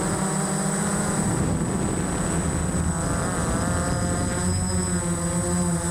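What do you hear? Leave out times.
Motor and propeller of a 3DX8 RC model plane, heard from a camera mounted on the aircraft, running loudly and continuously. Its pitch wavers up and down as the throttle changes, with a steady high whine above it.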